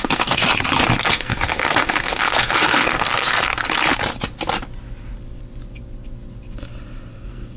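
Thin plastic packet being crinkled and torn open by hand, a dense crackling for about the first five seconds, then only faint handling sounds as the small plastic charger is taken out.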